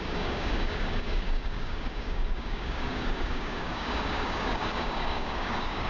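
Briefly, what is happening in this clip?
Jet engines of an Airbus A380, its four Rolls-Royce Trent 970 turbofans, running at taxi power. A steady, loud jet rumble.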